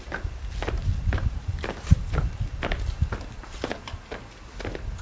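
Boots of a squad of uniformed honour guards marching in step on paving stones, with sharp footfalls about two a second.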